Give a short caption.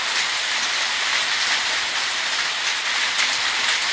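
Steady rain falling, a dense, even patter of drops on the ground and buildings.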